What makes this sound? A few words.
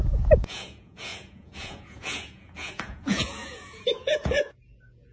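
laughter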